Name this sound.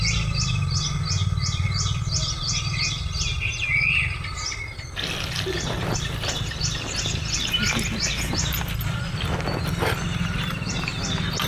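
birds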